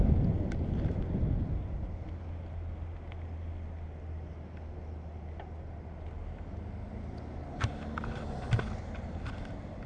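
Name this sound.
wind noise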